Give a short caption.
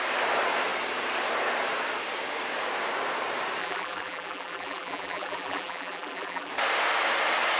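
Electric motors of an experimental spinning-wheel rig running, giving a loud, continuous mechanical whirr.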